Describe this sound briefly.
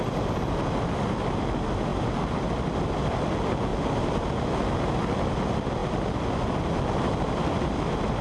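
Honda CR-X driven hard on a track lap: a steady rush of wind and road noise with the engine running underneath, picked up by a camera mounted on the outside of the car.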